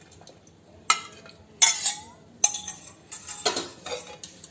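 Steel ladle clinking and scraping against stainless-steel pots as thick rice-flour starch is scooped from one pot into a pressure cooker and stirred in, with about six sharp clinks from about a second in.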